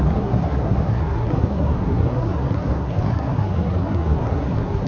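A steady low rumble with no distinct knocks or tones.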